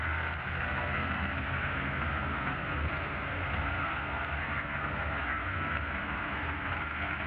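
Supercharged, methanol-fuelled monster truck engines running together, a loud steady rumble with no revving or sudden bursts.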